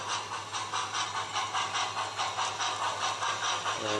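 O-scale model steam locomotive's sound system chuffing steadily, about four hissing chuffs a second, over a constant low hum from the running train. A brief low tone sounds near the end.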